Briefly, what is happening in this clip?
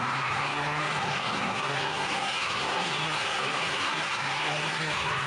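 Ford Mustang convertible doing a burnout donut: its rear tyres squeal against the road while the engine is held at high revs, its pitch wavering up and down.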